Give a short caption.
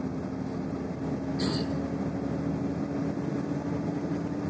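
Iveco truck engine running steadily with road and tyre noise, heard from inside the cab.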